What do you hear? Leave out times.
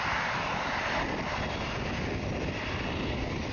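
Boeing 737-800's CFM56-7B turbofan engines running at taxi power, a steady jet whine and hiss that swells and eases gently as the airliner taxis.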